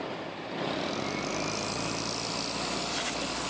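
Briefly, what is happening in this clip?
High-pressure water jet hissing steadily as it washes insulator strings on a live power line, over the steady low running of the pump's engine.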